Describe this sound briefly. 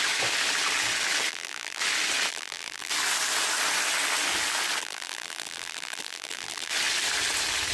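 Chicken wings sizzling as they fry in hot oil in a frying pan: a steady, even hiss.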